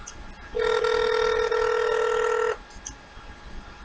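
Telephone ringback tone heard through the handset while the outgoing call waits to be answered: one steady ring about two seconds long, starting a little under a second in.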